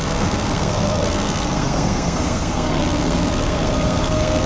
Centre, Ottignies-Louvain-la-Neuve, Belgique - Construction works
Huge construction works, with a lot of cranes and something like 40 workers.